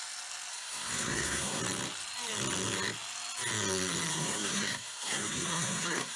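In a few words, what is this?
angle grinder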